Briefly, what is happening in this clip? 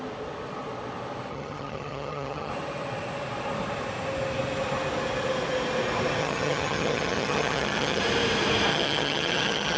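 Marmaray electric commuter train running into an underground station and braking to a stop. Its rumble grows louder as it approaches.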